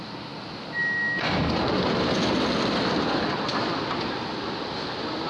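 A short high beep, then a sudden loud rushing noise about one and a half seconds in that slowly fades: a metro train running in an underground station.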